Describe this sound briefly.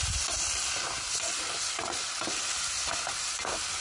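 Food sizzling as it fries in a pan, with a steady hiss and frequent short clicks and scrapes of a utensil stirring it.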